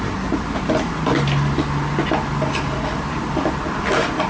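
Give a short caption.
Scissors snipping and the cardboard-and-plastic toy packaging being handled, heard as scattered sharp clicks and snips.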